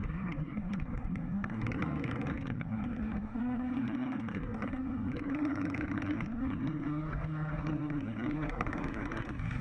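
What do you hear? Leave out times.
A BMW drift car's engine, heard from on board, its note rising and falling again and again as the throttle is worked, over a steady rush of road and wind noise.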